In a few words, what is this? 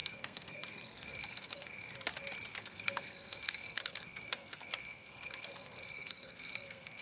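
campfire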